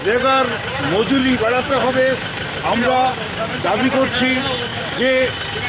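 A man speaking loudly in short phrases, some syllables drawn out.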